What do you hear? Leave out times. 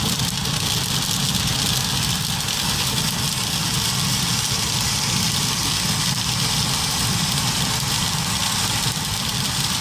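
Inside a car driving on a freeway in very heavy rain: a steady low engine and road rumble, under an even hiss of rain and tyre spray.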